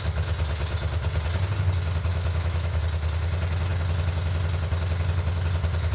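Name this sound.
car engine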